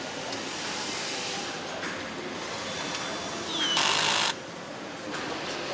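Steady machine and tool noise of a truck assembly hall, with a short, loud hiss about three and a half seconds in.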